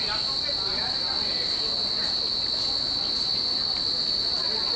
台東森林公園, Taitung City - Insects sound
Insects sound, Evening in the park, Dogs barking
Zoom H2n MS+ XY
Taitung County, Taiwan, 8 September 2014, ~18:00